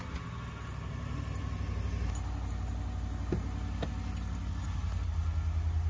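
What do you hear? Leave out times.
Ram pickup truck remote-started from its key fob: two short horn chirps.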